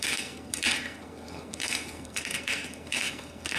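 Hand-twisted pepper mill grinding peppercorns: a series of short crunchy grinding bursts, about two a second and unevenly spaced, one for each twist.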